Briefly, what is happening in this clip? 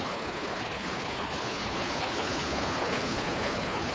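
Loud, steady rush of whitewater rapids on a mountain river, heard from close to the water in an open canoe running through them.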